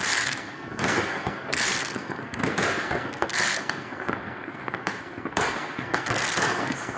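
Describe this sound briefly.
New Year's fireworks and firecrackers going off nonstop, many at once, at a distance.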